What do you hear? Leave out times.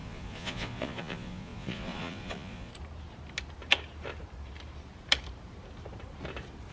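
Scattered sharp metal clicks and knocks of hand tools and parts being handled on an ATV engine.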